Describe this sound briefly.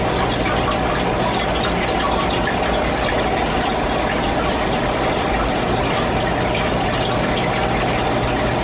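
Fish aquarium's circulating water: a steady trickle with small drips, over a constant low hum.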